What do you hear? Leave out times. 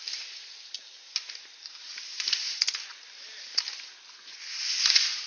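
Slalom skis carving turns on firm snow.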